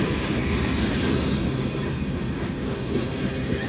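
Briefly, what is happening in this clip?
Freight train cars, tank cars and boxcars, rolling past close by: a steady rumble of steel wheels on the rails with occasional clicks.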